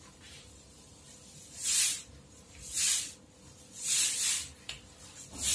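Four short hisses, a little over a second apart, over a low background.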